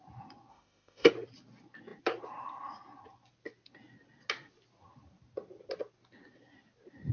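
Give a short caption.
Irregular clicks and knocks of small plastic antennas being handled and fitted to the antenna ports on the back of a Telus Smart Hub MF279 cellular modem.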